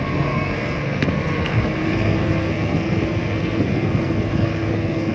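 Motorized outrigger boat (bangka) engine running steadily while underway, with water and wind noise; a steady higher hum joins about halfway through.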